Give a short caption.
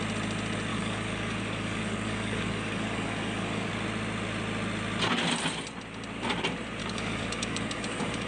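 JCB backhoe loader's diesel engine running steadily while its rear digging bucket works at a rock in the soil, with short bouts of scraping and knocking from the bucket against stone and earth several times.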